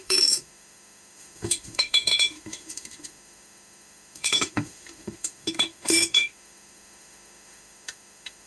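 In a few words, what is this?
liquid pouring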